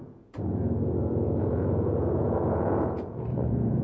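Sampled low brass ensemble (ProjectSAM Symphobia 4: Pandora) playing a 'cluster slow landing' effect: a dense, dissonant low brass cluster that enters abruptly about half a second in and is held. About three seconds in, a second, lower variation takes over.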